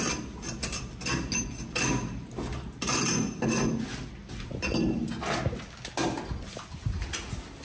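Hand trowel scraping and knocking against the base of a concrete wall, in short, irregular strokes with small clinks.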